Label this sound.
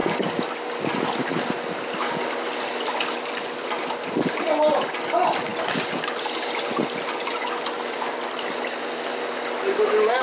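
water trickle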